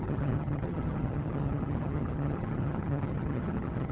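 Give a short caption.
Yamaha MT-15's 155 cc single-cylinder engine running steadily at cruising speed, under a heavy, steady rush of wind on the microphone.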